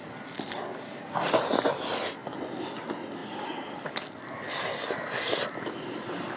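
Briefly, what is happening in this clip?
Close-miked eating sounds of a hand-eaten rice meal.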